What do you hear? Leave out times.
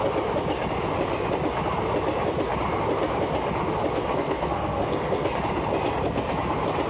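Passenger train coaches running past close at speed, a loud, steady rumble and clatter of wheels on the rails.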